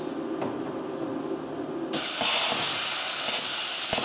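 Plasma cutter torch starting about two seconds in: a sudden loud, steady hiss of compressed air and cutting arc, over a low machine hum.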